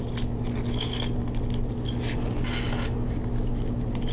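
Small metal bead caps clinking against each other as they are put into a small clear plastic bag, with the plastic crinkling in the fingers. The clicks come in a few scattered light bursts over a steady low hum.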